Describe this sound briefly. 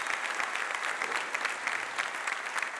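Audience applauding.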